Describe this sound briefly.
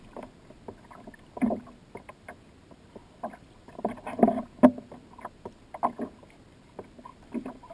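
Choppy water slapping and splashing against a plastic fishing kayak's hull, in irregular knocks and splashes.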